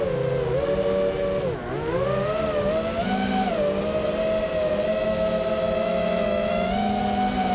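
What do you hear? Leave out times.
FPV quadcopter's electric motors and propellers whining close to the onboard camera, the pitch falling and rising with the throttle.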